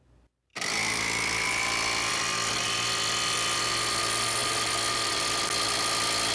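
JSD Hope cordless impact wrench running steadily under load as it drives a hydraulic test press. It starts abruptly about half a second in.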